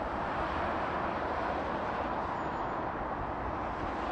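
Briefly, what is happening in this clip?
Steady motorway traffic roar of lorries and cars passing at speed, mostly tyre noise.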